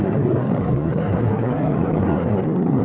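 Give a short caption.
Loud, steady rush of wind buffeting the microphone, mixed with the noise of a moving vehicle riding along a road.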